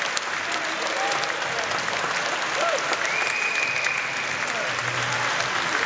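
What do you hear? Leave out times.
A banquet audience applauding steadily, with scattered voices and cheers through the clapping.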